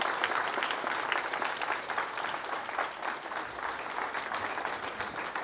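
Congregation clapping and applauding, the applause slowly dying away.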